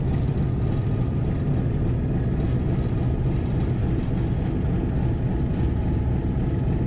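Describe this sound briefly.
Diesel locomotive engine running steadily under way, a loud, even low rumble heard from the cab window as the locomotive rolls down the track.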